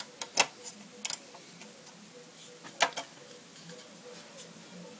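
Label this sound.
clicks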